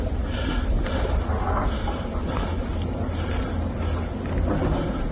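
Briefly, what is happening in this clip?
Insects shrilling in one steady, high-pitched drone, over a low rumble.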